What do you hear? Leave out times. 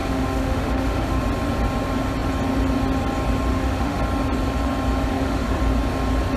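Steady machine drone: one constant pitch with overtones over an even rushing hiss and low rumble, unchanging throughout with no knocks or breaks.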